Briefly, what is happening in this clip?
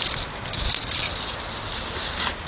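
Hand-pumped Temco TH0005 hydraulic crimper clicking as its handle is worked to crimp an Anderson SB175 connector onto welding cable.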